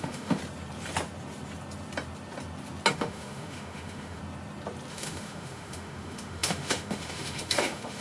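Metal clothing-rack parts clinking and knocking against each other and the cardboard box as they are unpacked, in irregular sharp clicks, the loudest about three seconds in and a cluster near the end.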